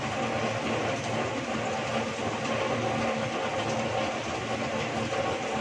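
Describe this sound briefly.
Heavy rain pouring steadily, with water streaming off a roof edge, over a faint steady hum.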